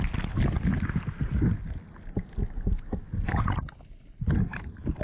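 Water splashing and sloshing around a microphone at the waterline, in uneven bursts: a swimmer's strokes and kicks at the surface, with muffled underwater gurgling.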